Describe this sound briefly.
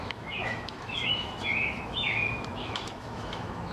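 A bird chirping.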